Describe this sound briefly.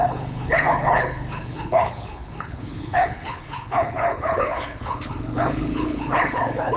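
Dogs barking repeatedly in short bouts; the barking comes from local stray dogs, not from the leashed dog, which is said not to bark.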